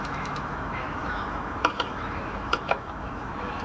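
A few sharp clicks and taps from hands fitting a hand-forged steel hose hanger onto a timber fence, over a steady background hiss. One comes about two seconds in, then two close together a little later.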